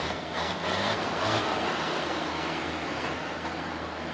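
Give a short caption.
Semi-truck air horns blasting over the steady noise of passing truck engines.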